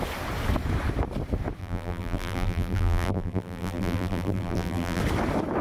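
Wind buffeting the microphone in a low, steady rumble, over the rush and splash of water along the hull of a wooden sailing dhow under way.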